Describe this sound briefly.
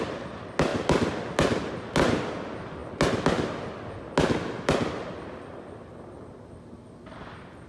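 Aerial firework shells bursting at a distance, about twenty booms, each trailing off in a rolling echo.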